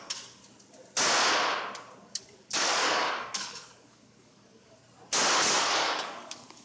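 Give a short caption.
.22 LR Smith & Wesson M&P 22 Compact pistol firing in an indoor range.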